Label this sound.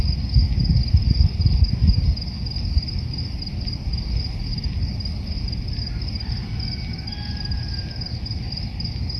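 cricket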